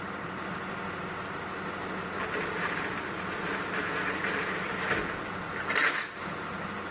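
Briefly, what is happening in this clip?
Box truck idling steadily, with a few sharp metal clanks from its liftgate and a hand truck.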